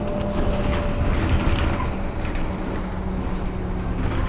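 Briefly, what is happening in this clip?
Iveco Urbanway 12 city bus idling while stationary: a steady low engine hum.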